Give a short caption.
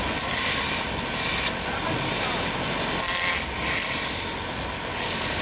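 Belt-driven wood lathe running steadily while a hand-held chisel cuts a spinning wooden rolling-pin blank.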